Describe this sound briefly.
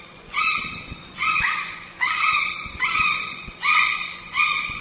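Grey crow (Corvus tristis, the bare-faced crow) calling.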